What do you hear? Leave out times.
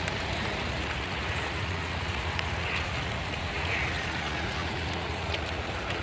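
Light rain and runoff water on a saturated lawn: a steady wet hiss with a few faint ticks and a low rumble underneath.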